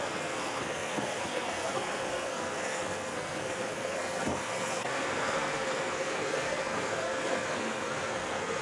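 Fast passenger jet boat under way at speed: a steady rush of water and wind with a constant engine drone.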